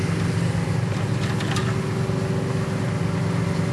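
Truck engine idling steadily, with a few faint clicks about one and a half seconds in and a sharp knock near the end.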